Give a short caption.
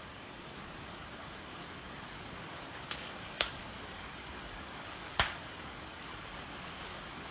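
Steady high-pitched drone of insects in forest undergrowth.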